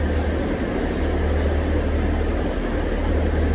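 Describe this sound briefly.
The three-rotor rotary engine of a tuned Mazda RX-7 idling, a steady loud low drone that dips briefly now and then.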